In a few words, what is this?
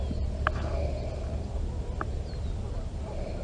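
animal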